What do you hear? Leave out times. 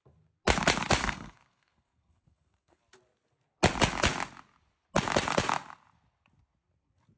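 Rifle fire during a competition stage.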